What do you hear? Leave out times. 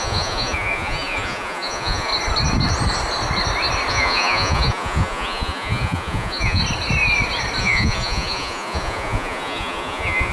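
Small birds chirping and twittering on and off, mixed with recurring spells of a fast, high, evenly pulsed trill. Irregular low rumbles come and go underneath.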